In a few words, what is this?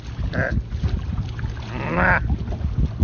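boat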